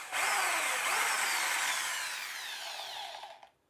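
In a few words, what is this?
electric drill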